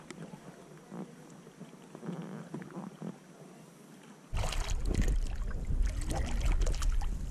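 Paddle strokes from an inflatable dinghy: soft irregular splashes and knocks. About four seconds in, a sudden loud rush of water churning and splashing right at the microphone, with a deep rumble.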